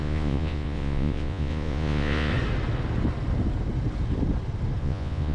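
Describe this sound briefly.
Wind on the microphone and road noise while riding along a street with motorbike and car traffic: a steady low rush that does not let up.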